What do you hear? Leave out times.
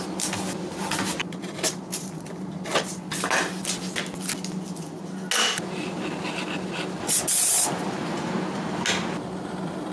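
Hands working blue painter's tape and small wooden bowtie pieces: rustling, rubbing and light knocks, with a couple of sharp taps.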